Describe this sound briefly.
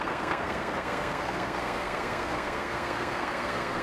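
Paramotor engine running steadily in flight, heard from the pilot's seat with wind rushing over the microphone.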